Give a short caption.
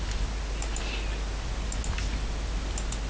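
Steady low background hiss with a handful of faint, sharp clicks scattered through it.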